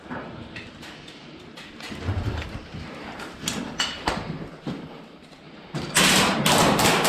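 Scattered sharp knocks and thumps, then a loud stretch of dense rustling and clattering noise starting about six seconds in.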